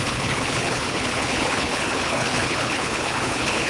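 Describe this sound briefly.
Heavy rain falling steadily on a greenhouse's plastic roof and wall panels, an even, unbroken hiss.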